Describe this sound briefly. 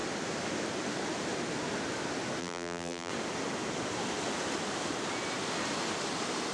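Steady wash of small surf waves breaking in the shallows.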